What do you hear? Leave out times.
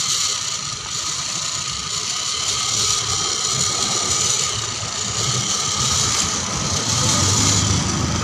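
A 1/10-scale RC rock crawler's electric motor and gear train whining as it crawls over rocks.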